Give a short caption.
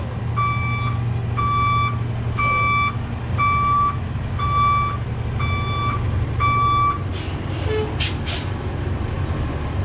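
Peterbilt roll-off truck's Cummins diesel engine running while it backs up.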